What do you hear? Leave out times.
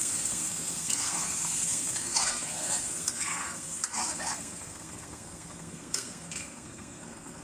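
Blended chili spice paste frying in hot oil in a wok.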